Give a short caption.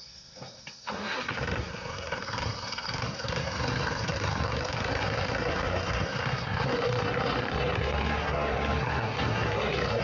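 Diesel engine of a Mahindra farm tractor pulling a trolley loaded with soil.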